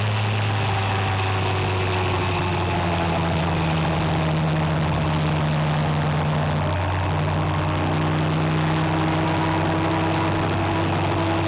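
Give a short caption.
Motor scooter engine running steadily at cruising speed.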